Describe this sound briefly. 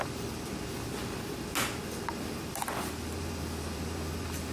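Light scattered clicks and taps of a small screwdriver and screws on the plastic and metal of a netbook's screen frame during reassembly.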